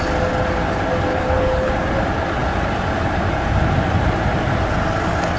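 Steady, even noise from the steam locomotive Calumet & Hecla #3 "Torch Lake" standing at rest, with a faint steady tone that fades out about two seconds in.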